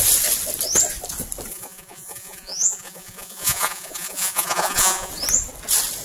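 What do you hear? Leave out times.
Chickens in wire-mesh coops flapping their wings.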